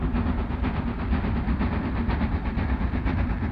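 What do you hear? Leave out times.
Steam-hauled train running on the rails: a steady, dense rumble that grows gradually louder.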